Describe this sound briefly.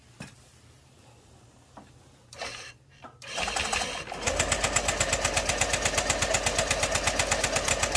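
Honda PCX 125's starter turning the engine over with the spark plug out, held grounded on the ignition coil lead for a spark test. The engine does not fire.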